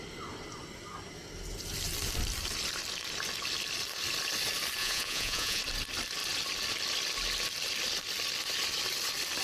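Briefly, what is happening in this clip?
Food cooking in a pot: a steady low rumble with a few faint short chirps.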